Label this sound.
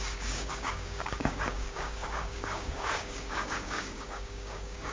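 pen on paper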